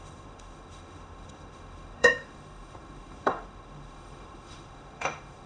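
Dishes clinking, among them a small ceramic spice bowl: three sharp knocks spread over a few seconds, the first ringing briefly.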